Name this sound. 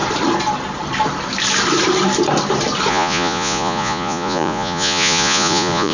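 pouring water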